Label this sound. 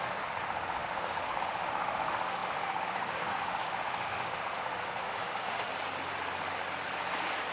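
water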